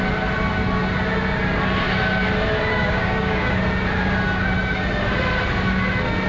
Daren St., Tamsui Dist. - temple fair
temple fair, “Din Tao”ßLeader of the parade